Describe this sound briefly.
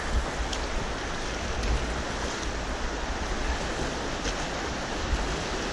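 Whitewater rushing and splashing around an inflatable kayak running riffles and small rapids, with low irregular rumbles underneath.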